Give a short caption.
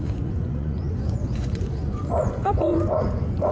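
Short, quick dog vocalizations in two runs.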